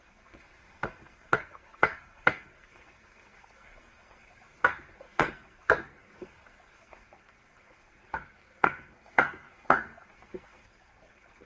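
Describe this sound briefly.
Wood being struck hard and repeatedly with a tool, each blow sharp and ringing.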